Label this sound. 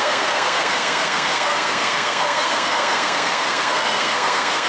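running water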